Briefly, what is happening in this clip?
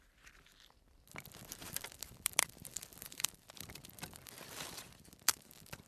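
Small fire of dry twigs catching and burning.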